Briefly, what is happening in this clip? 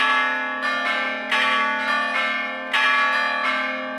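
Full peal of four church bells cast in Gescher, hung in a campanile and struck rather than swung.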